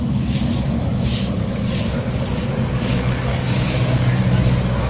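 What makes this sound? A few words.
engine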